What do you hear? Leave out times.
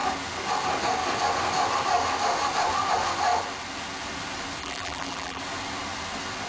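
Brass-backed hand saw cutting wood, rasping through the cut in four bouts of back-and-forth strokes with pauses between, over a steady background hiss.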